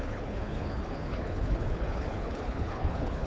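Steady low rumble of riding noise, wind on the microphone and tyres rolling, from a bicycle fitted with a Superpedestrian Copenhagen Wheel electric hub, riding in eco assist mode; the hub motor itself is super quiet.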